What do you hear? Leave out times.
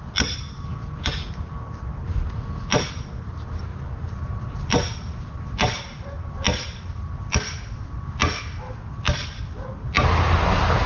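Short sledgehammer striking a steel form stake, driving it in beside a concrete form board.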